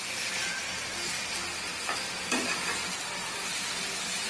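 Steel spoon stirring a chicken, potato and vegetable filling in a frying pan over the flame, the mixture sizzling with a steady hiss. The spoon clicks twice against the pan about two seconds in.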